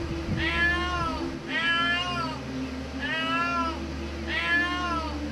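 Cat meowing repeatedly: four long meows about a second apart, each rising and then falling in pitch.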